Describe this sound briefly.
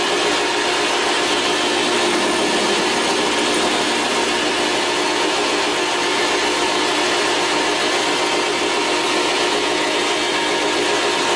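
Grizzly G0602 benchtop metal lathe running steadily at speed, its chuck spinning: a constant machine hum with several fixed tones over an even mechanical noise.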